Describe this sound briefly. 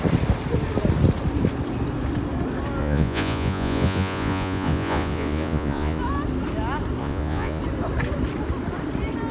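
Wind buffeting the microphone over lapping water, with faint distant voices.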